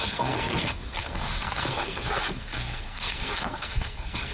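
Pages of an old hardbound book being turned by hand: faint paper rustling in a string of short, irregular rustles and soft ticks.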